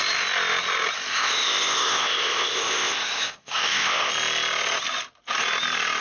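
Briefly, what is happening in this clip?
Ridgid reciprocating saw cutting through the nails that hold pallet planks to the stringers.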